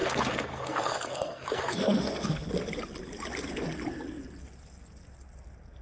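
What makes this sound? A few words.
water splashing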